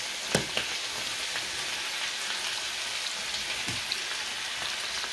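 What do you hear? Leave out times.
Pork chops frying in hot oil in a pan, a steady sizzle, alongside a pan of sliced potatoes and bacon frying. A few sharp clicks come as the chops are laid in with a fork.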